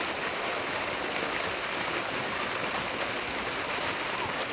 Fontaine Square Marcel-Rajman - Rue de la Roquette
Square Marcel-Rajman, fontaine à 3 étages, square de la Roquette - Paris